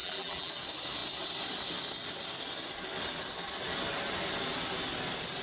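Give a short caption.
BR Standard Class 9F steam locomotive 92134 running past with its train of Mk1 carriages.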